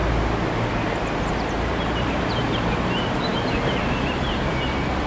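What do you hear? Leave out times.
Outdoor ambience.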